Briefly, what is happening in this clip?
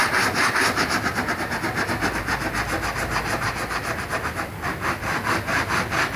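Damp sea sponge scrubbing wet grout across a glass mosaic panel in quick, even back-and-forth strokes: wiping away excess grout.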